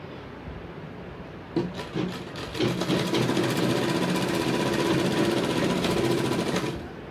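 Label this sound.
sewing machine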